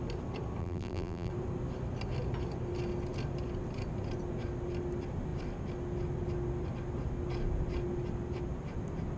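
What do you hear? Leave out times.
Steady low rumble, like wind on the microphone, with many light metallic ticks as a nut is turned by hand on a threaded rod of an antenna mounting bracket.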